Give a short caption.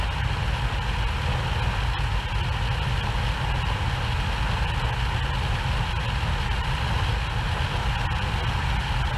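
Steady drone of a Cessna 150's four-cylinder Continental O-200 engine in cruise flight, mixed with rushing airflow over a camera mounted outside the cabin.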